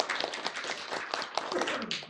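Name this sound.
applause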